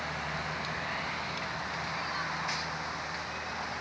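Steady low hum of an idling vehicle engine under outdoor background noise.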